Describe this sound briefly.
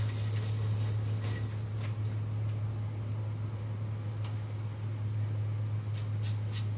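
Dishes and utensils handled at a kitchen counter.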